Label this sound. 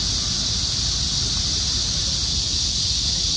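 insects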